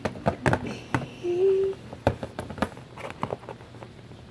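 Small clicks and taps of plastic Littlest Pet Shop figurines being handled and set down on a shelf, busiest in the first few seconds and then fainter, with a short hum about one and a half seconds in.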